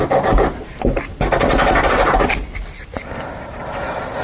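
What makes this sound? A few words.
wooden parts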